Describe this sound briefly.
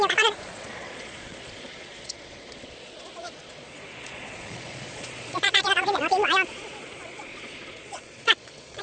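People's voices talking in three short stretches.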